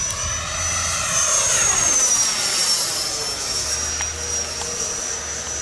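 FMS Super Scorpion's 90 mm electric ducted fan whining as the model jet flies a pass overhead, swelling to its loudest about one and a half seconds in. The whine drops in pitch near the end.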